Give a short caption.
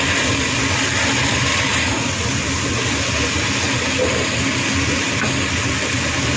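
Chopped choy sum and beef sizzling in a hot pot as they are stirred with a silicone spatula.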